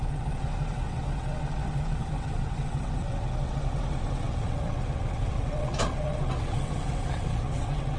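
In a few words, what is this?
heavy equipment engine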